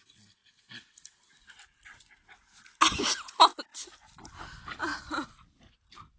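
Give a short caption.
Dogs playing rough.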